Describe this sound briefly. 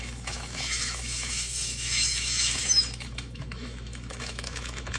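Air being sucked out of a plastic zip-top bag through a drinking straw.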